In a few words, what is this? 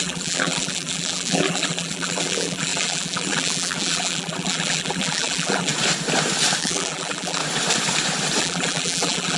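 gunshot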